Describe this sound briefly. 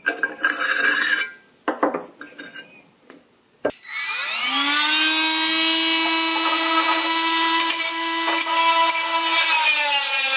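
Rapid, irregular scraping of a wire brush scrubbing rusty pressed-steel toy bodywork.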